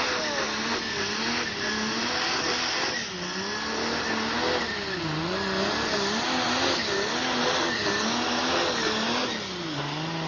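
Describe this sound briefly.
New Holland pulling tractor's diesel engine running flat out under heavy load as it drags the weight-transfer sled, its note wavering up and down as the load and wheel grip change.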